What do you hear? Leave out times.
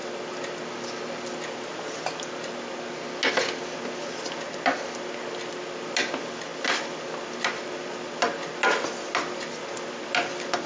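Wooden spatula knocking and scraping against a stainless steel skillet while chicken pieces are shifted in a creamy sauce.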